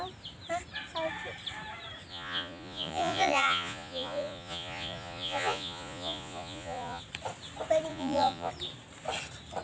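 Domestic chickens clucking, with short high bird chirps throughout. The sound stops abruptly near the end.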